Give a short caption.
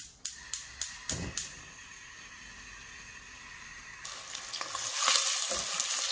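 Chopped onions starting to sizzle in hot oil in a stainless steel pot, stirred with a wooden spoon.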